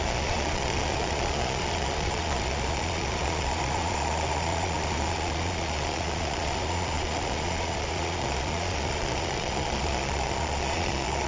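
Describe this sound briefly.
Light propeller airplane's piston engine and propeller in flight, heard inside the cabin as a loud, steady drone with a low hum.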